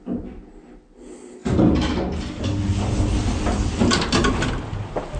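Stainless-steel lift doors sliding open: a small thump, then, about one and a half seconds in, a sudden rumbling slide with rattling clicks that lasts several seconds and eases off near the end.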